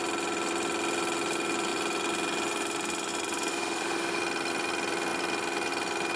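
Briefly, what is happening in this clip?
Vertical milling machine running with its large face cutter taking a light cut across the ends of rectangular steel tubing.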